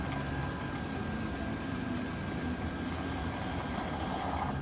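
Oxygen lance burning a hole through a steel shaft: a steady, unbroken rushing noise as the steel burns away.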